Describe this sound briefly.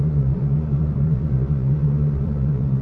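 Steady low hum.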